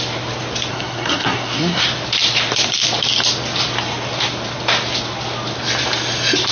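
Seafood shells being cracked and broken apart by hand while eating. There is a cluster of sharp cracks about two and a half seconds in and a few more near the end.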